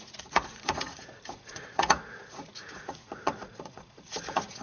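Scattered light clicks and knocks of a new concentric clutch slave cylinder being handled, slid onto the transmission input shaft and seated against the case by hand. The loudest knocks come about two seconds in.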